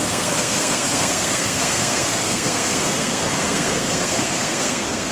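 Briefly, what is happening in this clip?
Seawater cascading into a rock sinkhole on the ocean shore as surf surges across the rock shelf and drains into it: a steady, loud rush of pouring water and waves.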